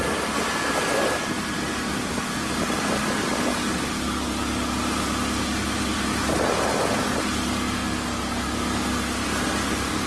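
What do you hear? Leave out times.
Mud-Skipper surface-drive mud motor running steadily under way on a small boat, its gas engine's note shifting a few times as the throttle changes.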